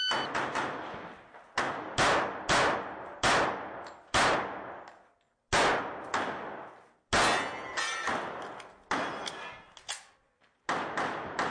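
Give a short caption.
Sig Sauer Emperor Scorpion 1911 pistol firing .45 ACP in rapid strings, with short pauses between strings. Each shot echoes in a covered, roofed shooting bay.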